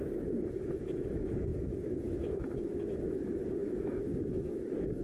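Steady low rumble of wind on the microphone mixed with sea waves washing over shoreline rocks, with a few faint ticks.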